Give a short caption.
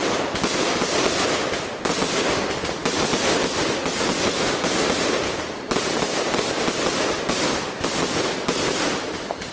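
1.3G Electrical Storm firework cake firing a rapid, continuous barrage of shots and bursting shells with crackle.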